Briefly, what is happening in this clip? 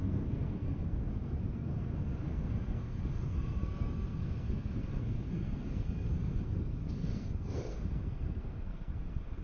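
Zero FX electric motorcycle accelerating hard.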